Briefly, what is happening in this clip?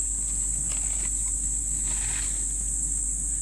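A steady, high-pitched drone of insects, with a few sharp snaps and brief rustles of leaves as an African elephant breaks and strips branches from a tree while feeding.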